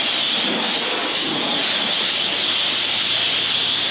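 A steady hissing rush that keeps one level, with no breaks, strokes or pitch changes.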